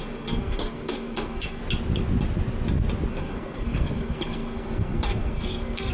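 Metal fork stirring tuna in a bowl, clicking and scraping against its sides in quick, irregular ticks, several a second.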